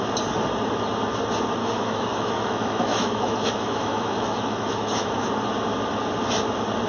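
Steady fan-like whirring noise, with a few faint clicks and light knocks as a benchtop bandsaw is swung down and handled.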